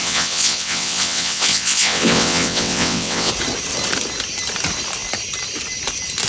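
Rustling and crackling of dry leaf litter and undergrowth as someone moves through it, with scattered small snaps and clicks.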